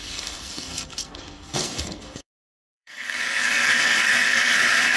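A garden hose spray nozzle jetting water into a plastic bucket of sand and masonry cement, a steady hiss that starts after a brief cut about three seconds in, adding the water to mix mortar. Before it, faint rustling and a few soft knocks as a bag of masonry cement is handled.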